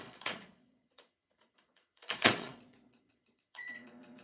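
Cuisinart countertop microwave: its door latch clicks open, then the door shuts with a sharp knock about two and a half seconds in. Near the end a keypad beep sounds and the microwave starts running with a steady hum, showing that it has power.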